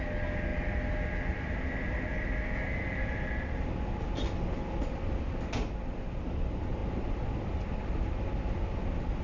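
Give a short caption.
JR 719 series 5000 electric multiple unit in motion, heard from inside the car: a steady rumble of wheels and running gear on the rails.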